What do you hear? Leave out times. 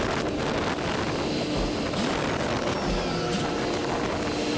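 Wind rushing over the microphone with road noise from a moving semi truck.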